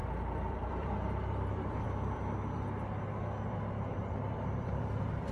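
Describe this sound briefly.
A single-engine light aircraft's propeller engine running at low power while it taxis, a steady drone heard inside the cockpit.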